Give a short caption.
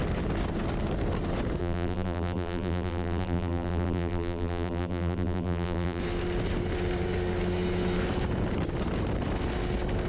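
Yamaha Bravo snowmobile's two-stroke engine running at a fairly steady cruising pace, its pitch drifting a little as the throttle changes, with wind rushing over the microphone.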